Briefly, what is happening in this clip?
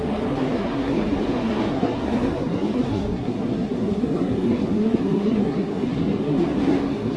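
Cabin noise inside an 81-760/761 "Oka" metro car running between stations: a steady rumble of wheels on the rails and the car's running gear, with some clickety-clack, swelling a little now and then.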